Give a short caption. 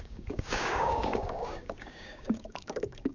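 Small splashes and water lapping as a hand lowers a smallmouth bass into lake water at the side of a boat, with scattered small ticks and knocks.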